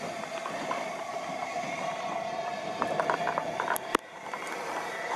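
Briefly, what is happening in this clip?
Steam hissing steadily from the LSWR/Southern Railway Lord Nelson class steam locomotive No. 850, with a faint steady tone under the hiss.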